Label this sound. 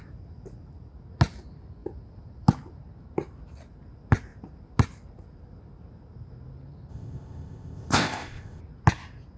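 basketball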